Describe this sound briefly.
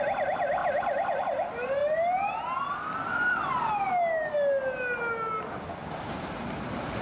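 Fire engine sirens sounding together as the convoy passes: slow wails rising and falling, a rapid yelp.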